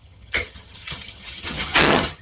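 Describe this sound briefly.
A motorcycle is rocked forward and braked hard so that its front forks compress, pumping old oil and dirt out past the fork seals.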